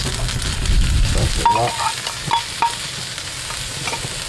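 Blended onion sizzling in hot oil and sliced garlic in a black wok over charcoal, a steady frying hiss as the onion starts to sweat. A few sharp metallic clinks sound in the first three seconds.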